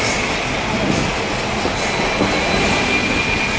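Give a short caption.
Hong Kong double-decker tram running, heard from inside the car: a steady rumble of steel wheels on the street rails.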